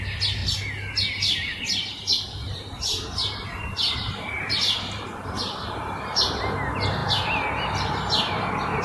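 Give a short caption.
Dawn chorus of small birds.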